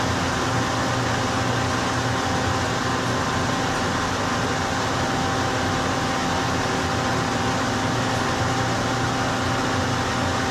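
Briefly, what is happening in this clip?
Loud cabin ventilation fan of an inclined elevator car, running steadily as a constant whir with a few faint humming tones that do not change.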